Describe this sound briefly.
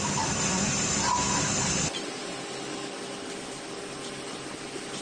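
Steady hiss with a few faint clicks of a metal potato ricer being squeezed.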